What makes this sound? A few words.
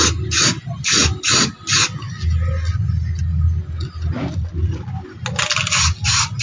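spray can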